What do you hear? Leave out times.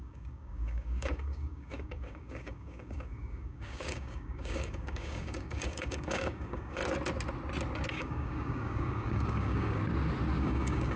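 Light clicks and scrapes of a T25 Torx screwdriver and fingers working a screw out of a plastic steering-column cover.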